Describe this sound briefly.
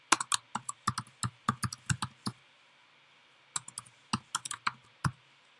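Typing on a computer keyboard.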